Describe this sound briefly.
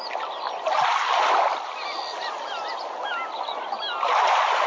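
A dense flock of birds calling over one another, many short overlapping calls at once.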